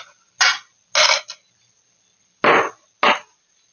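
A spoon scraping cake batter out of a glass mixing bowl and knocking against it: five short scrapes and knocks, the loudest about two and a half seconds in.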